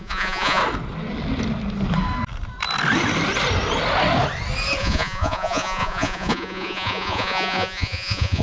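Arrma Vorteks RC truck's electric motor whining up and down as it is driven up and down a plywood warped-wall ramp, with a sharp knock about six seconds in.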